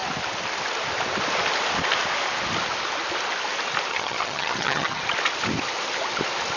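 Steady rush of surf and moving seawater, with wind buffeting the microphone in short low thumps.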